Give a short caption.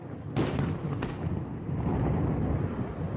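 Aerial firework shells bursting.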